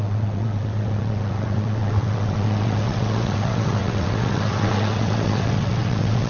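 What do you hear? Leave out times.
Piston engine and propeller of a single-engine Cessna light aircraft running at taxi power: a steady low drone.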